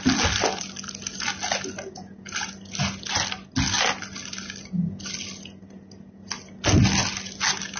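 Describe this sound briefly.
Clear plastic packaging crinkling and rustling as it is handled, in bursts with short pauses.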